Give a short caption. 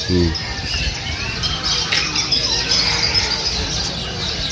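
Many caged songbirds chirping and calling at once, a dense jumble of short, high chirps and twitters.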